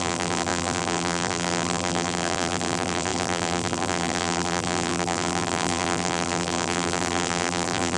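Steady machine and ventilation noise from fans and equipment, an even rushing hiss with two faint, steady whining tones running through it.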